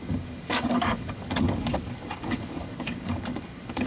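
Gauge wires pulled up through a plastic A-pillar gauge pod: irregular rustling, scraping and light clicks of wire and plastic handled by hand, strongest about half a second in.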